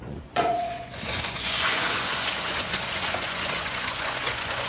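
A sharp click about half a second in as an egg drops into a hot frying pan, then the egg sizzling steadily as it fries.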